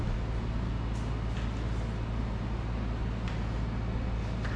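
Steady low background rumble, with a few faint short taps and scuffs from the feet of a capoeira player repeating kicks.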